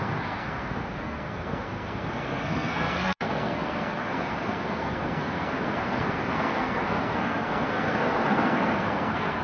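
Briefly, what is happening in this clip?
City street traffic.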